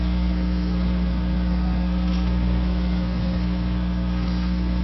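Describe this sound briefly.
Steady electrical mains hum from the sound system over a faint hush of a large quiet hall, with a few faint brief noises scattered through it.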